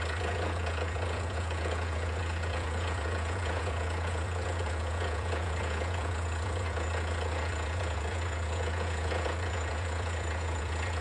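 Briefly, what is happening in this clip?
Borewell drilling rig running steadily while it drills, its engine giving a loud, even, low hum with a constant mechanical rattle over it.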